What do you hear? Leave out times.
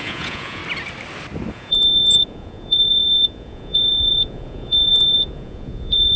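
A steady hiss with a few sharp clicks.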